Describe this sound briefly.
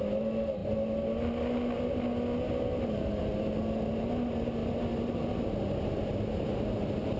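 Peugeot rally car's engine heard from on board, running hard with its pitch wavering slightly.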